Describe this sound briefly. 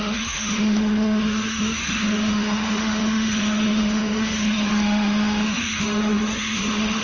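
Concrete pump running as wet concrete is pushed out of its boom hose onto a rebar-reinforced slab, with a concrete poker vibrator in use. A steady hum runs throughout.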